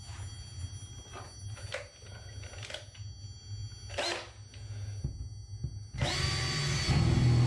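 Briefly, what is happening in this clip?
Power drill boring a hole through garage drywall.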